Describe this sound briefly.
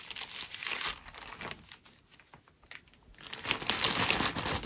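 Thin plastic packaging bags crinkling and tearing as they are handled and ripped open by hand.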